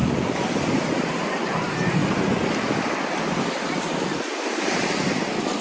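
Small surf washing up on a sandy shore, with wind buffeting the microphone.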